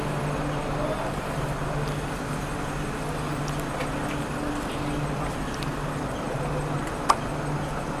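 Steady low mechanical hum, coming and going in stretches of a second or two, over a haze of background noise, with one sharp click about seven seconds in.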